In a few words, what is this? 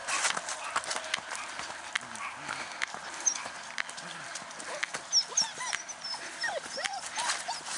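puppy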